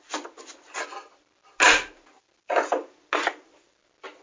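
Small plywood blanks with paper templates glued on being handled on a wooden table: a run of short rubbing and sliding sounds as the paper is smoothed down and the blanks are shifted, with one sharp knock of a blank set down about two seconds in.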